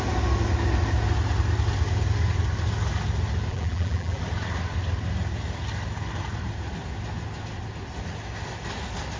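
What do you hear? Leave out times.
BNSF diesel freight locomotives rumbling past close by.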